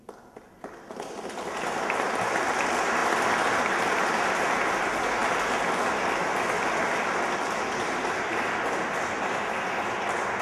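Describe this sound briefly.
Audience applauding.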